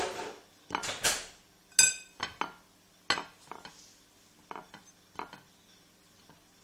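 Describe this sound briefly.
Scattered clicks and knocks of fingers working grape leaves against a ceramic plate.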